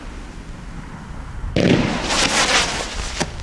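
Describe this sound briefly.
A 500-gram consumer fireworks cake firing shots one after another.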